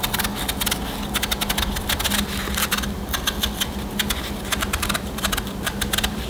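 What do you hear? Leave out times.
Small knife peeling the skin off a firm peach held in the hand: a dense, uneven run of small crisp cutting and scraping ticks as the blade works around the fruit.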